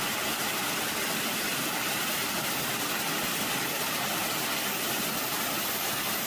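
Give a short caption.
Running water rushing steadily and evenly, the sound of a stream or small waterfall.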